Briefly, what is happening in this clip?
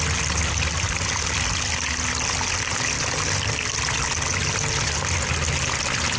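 A small cascade of water trickling and splashing over a low earthy ledge into a shallow pool, a steady, even patter.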